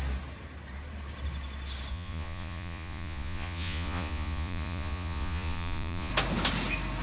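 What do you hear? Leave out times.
Side-loader garbage truck's diesel engine running, revving up in several bursts to drive the hydraulic pickup arm as bins are lifted and emptied, with a few sharp clanks.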